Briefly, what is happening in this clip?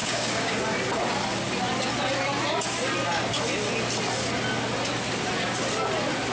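Busy restaurant chatter over food sizzling on a teppanyaki griddle, with the chef's metal spatula clinking on the steel plate. A steady low hum runs underneath.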